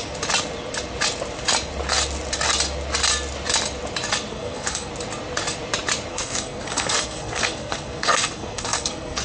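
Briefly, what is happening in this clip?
Gravel pebbles clinking and scraping as they are raked aside with a gloved hand and a cleaver blade while weeding.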